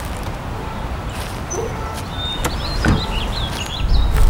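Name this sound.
birds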